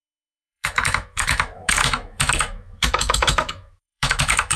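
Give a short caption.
Computer keyboard typing.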